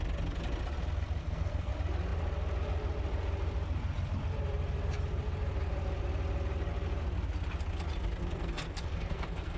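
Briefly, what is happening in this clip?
Universal U445 DT tractor's four-cylinder diesel engine running steadily under load, heard from inside the open cab while it pulls a rotary tiller through the soil.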